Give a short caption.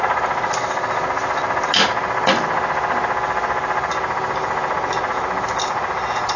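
A steady background hum made of many tones.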